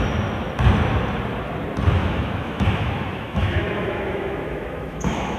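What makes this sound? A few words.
basketball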